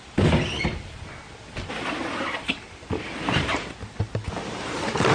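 Handling noise from a stack of paper brochures and booklets being carried and set down on a hardwood floor: a sharp knock about half a second in, soft rustling and bumps, and another sharp knock near the end.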